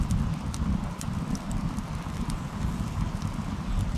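Wood campfire crackling, with scattered sharp pops over a low, steady rumble; the loudest pop comes a little over a second in.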